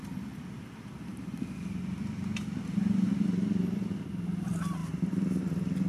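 A motor engine running with a steady low hum that grows louder about three seconds in, with a few faint clicks over it.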